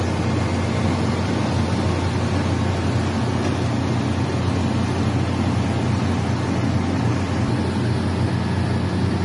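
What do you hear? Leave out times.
Shin Nong rice mill machine running while milling palay (unhusked rice): a loud, steady mechanical drone with a low hum underneath.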